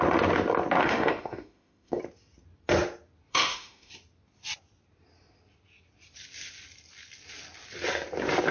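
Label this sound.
taro slices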